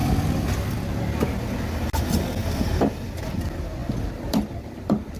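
Heavy fish knife chopping through a trevally on a wooden block: several sharp knocks at uneven intervals, the loudest two near the end, over a steady low traffic rumble.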